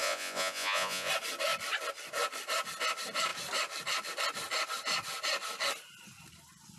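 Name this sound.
handsaw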